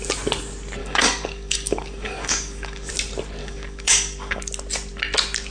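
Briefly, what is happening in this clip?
Close-miked chewing of a mouthful of chicken burger.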